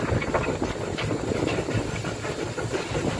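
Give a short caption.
Haine-Saint-Pierre steam locomotive running along the line: a steady rush of steam hiss and running noise.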